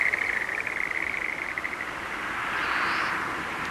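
A fast, pulsing trill of a calling animal from the fields, which fades out about two seconds in, giving way to a rising outdoor hiss with a single short high chirp.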